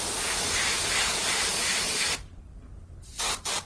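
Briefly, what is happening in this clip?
Gravity-feed airbrush hissing as it sprays silver paint onto a lure.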